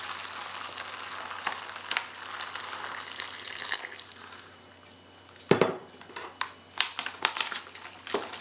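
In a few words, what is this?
spoon stirring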